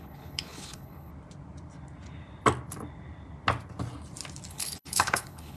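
Cardstock and die-cut paper pieces being handled and pressed down on a craft mat: a few sharp taps and papery rustles, with a short cluster of them about two-thirds of the way in.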